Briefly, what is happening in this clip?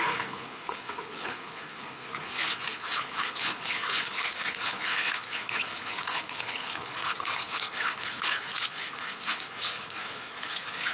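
A stone millstone being dressed by hand, its grooves worn flat and being recut: a chisel scrapes and taps the stone in rhythmic strokes.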